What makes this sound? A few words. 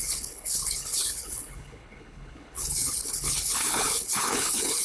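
plastic bag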